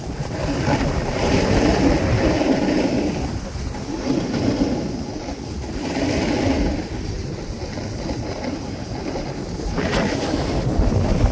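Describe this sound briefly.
Skis scraping and carving over packed snow, with wind rushing on the microphone.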